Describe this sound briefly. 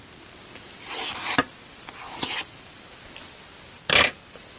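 Plastic shrink wrap on a cardboard box being slit and pulled off: a few brief rustling scrapes.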